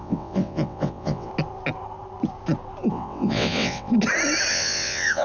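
Stifled laughter: short chuckling pulses, about four or five a second, with a louder breathy, wheezing burst of laughter a little past the middle.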